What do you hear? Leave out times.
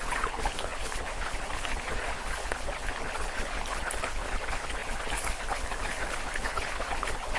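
Steady rushing noise like a flowing stream, unchanging throughout, over a constant low hum.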